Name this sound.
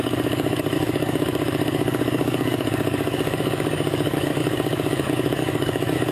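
dragster engine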